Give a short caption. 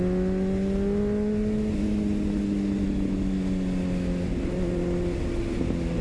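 2009 Honda CBR600RR's inline-four engine with a Leo Vince exhaust, running under way: the engine note climbs slowly and drops back several times with the throttle.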